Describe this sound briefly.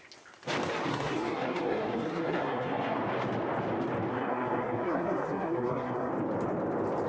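Rain falling through a thunderstorm.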